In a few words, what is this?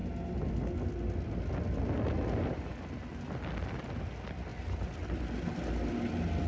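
train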